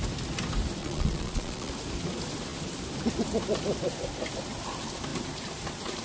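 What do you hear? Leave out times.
Heavy rain pouring steadily during a thunderstorm.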